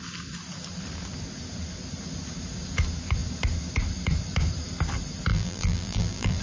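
Wooden pestle pounding shelled walnuts in a stone mortar: a regular series of dull knocks, about three a second, starting about three seconds in.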